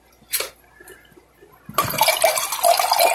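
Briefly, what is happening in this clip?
Close-miked wet chewing and lip-smacking, coming in patches.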